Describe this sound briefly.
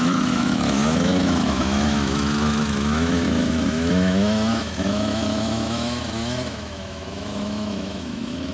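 Small two-stroke dirt bikes, a Yamaha PW80 and an 85cc, running around the trail, their engine pitch rising and falling as the riders throttle on and off.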